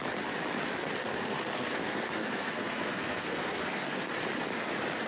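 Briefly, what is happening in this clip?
Heavy rain falling steadily, an even, dense hiss of rain on surfaces.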